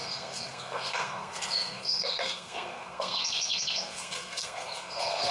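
Small birds chirping now and then in short, high calls, with a quick trill a little past the middle. Faint clicks and handling of wires and a speaker mixed in, the sharpest click a little before the middle.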